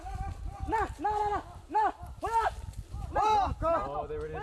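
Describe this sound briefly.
People running through dry bush: uneven footfalls and a jostling rumble. Over them come quick runs of short, pitched voice calls, each rising and falling.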